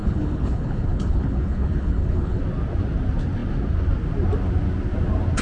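City street ambience: a steady low rumble of traffic and wind on the microphone, with a short sharp knock about five and a half seconds in.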